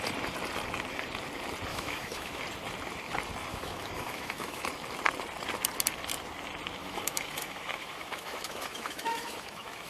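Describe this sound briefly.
Caloi XRT mountain bike rolling along a dirt road: a steady rush of tyre noise on the gravelly surface.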